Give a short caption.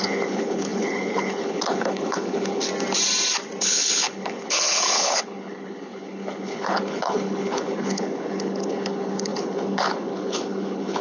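Gloved hands refitting pipes and connectors on a diesel fuel filter housing, with scattered plastic clicks and handling noises.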